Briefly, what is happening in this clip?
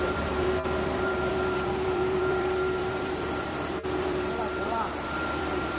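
Plastic pipe extrusion line running in a factory hall: a steady machine hum with a few constant tones over a low rumble.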